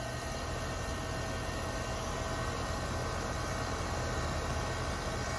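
2018 Daikin DX13 5-ton three-phase air-conditioner condensing unit running just after starting up: a steady compressor and fan hum with a few steady tones, slowly getting louder.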